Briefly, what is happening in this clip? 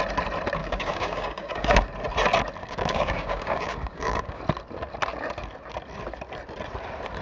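Dungeness crabs scraping and clicking against a GoPro's underwater housing and the crab pot, over a steady rush of water.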